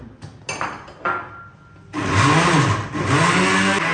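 Small electric countertop blender puréeing pandan leaves with water: a few light knocks at first, then about two seconds in the motor starts and runs in two short goes, its pitch rising as it spins up and falling as it slows, with a brief dip between them.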